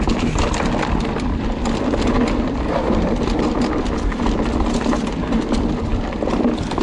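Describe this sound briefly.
Santa Cruz Hightower LT mountain bike riding a dirt singletrack: a steady rush of tyres rolling over dirt and leaves, with frequent small knocks and rattles from the bike over bumps and roots.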